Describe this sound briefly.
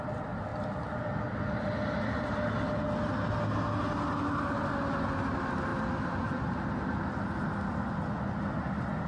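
Engine noise, with a faint hum that sinks slightly in pitch.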